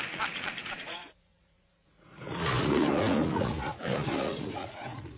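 A man laughs briefly, cut off by a moment of silence. Then the lion of the Metro-Goldwyn-Mayer logo roars: one loud roar, then a weaker second roar that fades away.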